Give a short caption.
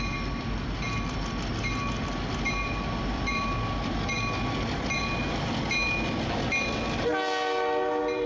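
EMD GP-series diesel locomotives passing close by, engines running and wheels rolling over the rails, with a bell ringing in quick even strokes.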